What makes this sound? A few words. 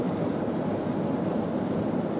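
car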